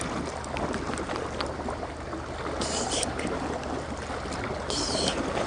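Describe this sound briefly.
Sea waves washing on the shore in a steady wash.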